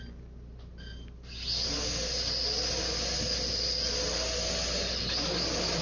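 Traxxas Alias mini quadcopter's four small motors and propellers spinning up suddenly about a second in, then a steady high-pitched buzzing whine as it hovers and flies. A short knock near the end.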